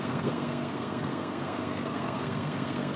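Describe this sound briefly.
Small outboard motor running steadily, pushing an inflatable boat along the river.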